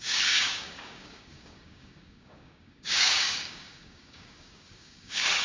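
Sound installation giving out three short bursts of hiss about two and a half seconds apart, each starting sharply and dying away within a second, over a faint steady hiss.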